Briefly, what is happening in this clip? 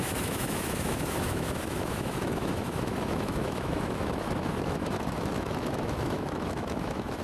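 Steady rush of wind and road noise from a moving car, with traffic running alongside; no single engine stands out.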